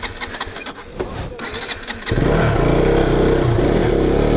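Clicking and rattling, then about two seconds in a motorcycle engine fires up and revs, its pitch rising and falling.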